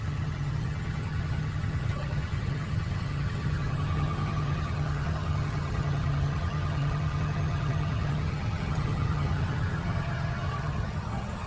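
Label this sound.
backhoe engine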